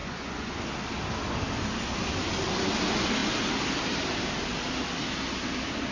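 Tyres hissing on a wet street as a vehicle passes: an even rushing noise that swells to a peak about halfway through and eases off toward the end.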